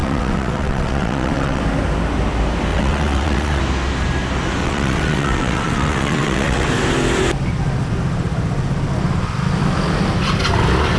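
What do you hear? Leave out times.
City street traffic.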